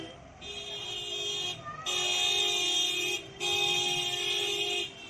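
Car horns of a slow-moving SUV convoy honking: one short toot, then three long blasts, the last two the loudest.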